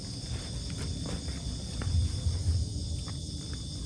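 Steady high-pitched chorus of night insects, several even tones held throughout, with a few soft low thuds about two seconds in.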